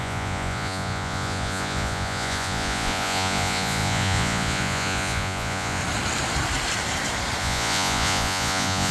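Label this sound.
wind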